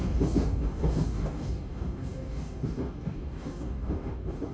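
Train running along the track, heard from inside the carriage: a steady low rumble with irregular wheel clatter, fading out gradually over the last few seconds.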